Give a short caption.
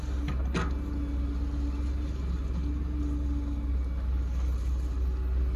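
Hitachi Zaxis 110 excavator's diesel engine running steadily while digging a trench, with a steady hydraulic whine that comes and goes. A few sharp knocks from the working bucket and arm.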